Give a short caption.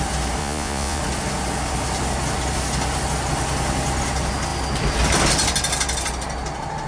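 Scania N94UD OmniDekka double-decker bus running, its diesel engine droning steadily.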